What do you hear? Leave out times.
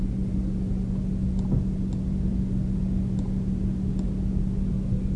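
Steady electrical hum in the recording, a constant low tone.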